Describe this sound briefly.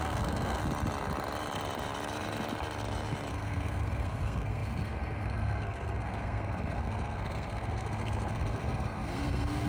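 Small two-stroke O.S. 15 LA glow engine of an RC plane running at low throttle while the plane taxis.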